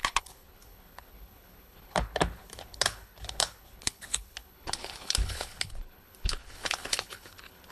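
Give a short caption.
Handling of pet-treat packaging: plastic and foil bags crinkling and rustling, freeze-dried pork treats and small dry kibble rattling into hard clear plastic boxes, with many sharp clicks and taps between.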